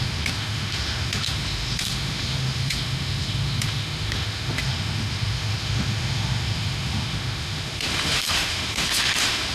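Machete chopping leaves off freshly harvested cauliflower stalks: sharp, scattered strikes that come thicker near the end, mixed with leaf rustling, the loudest about nine and a half seconds in.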